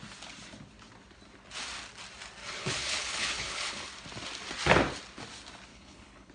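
Rustling of a handbag dust bag and packing paper as they are handled, with a single dull thump about four and a half seconds in.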